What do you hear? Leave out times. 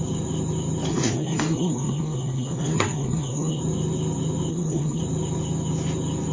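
Steady low hum with an even, rapid high-pitched pulsing chirp over it, and a few light clicks of tools being handled.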